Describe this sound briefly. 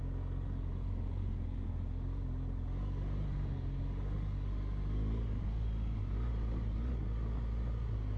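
BMW R1200GS Rallye's boxer-twin engine running while riding a dirt track, with wind and tyre rumble on the bike-mounted microphone.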